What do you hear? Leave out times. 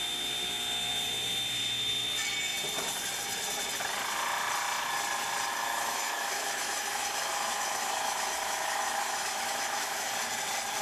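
Table saw running with its blade cutting a square pine blank that a drill spins through a rounding jig, shaving it into a round dowel.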